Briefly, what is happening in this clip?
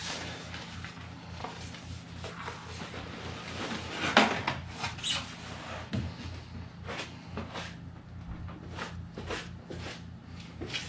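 Styrofoam packing inserts rubbing and squeaking as they are handled and shifted in the foam shipping box, with scattered small knocks and rustles.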